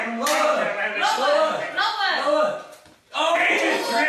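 Excited voices calling out, with one sharp slap about half a second in as a giant playing card is turned over against the wooden shelf.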